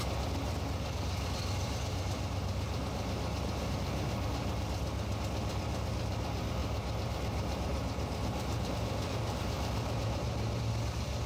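Diesel-electric locomotive engine running with a steady low drone.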